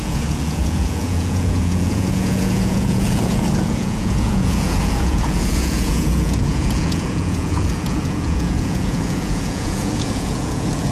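Steady engine and road rumble inside a moving car's cabin, with a pug's heavy breathing close to the microphone.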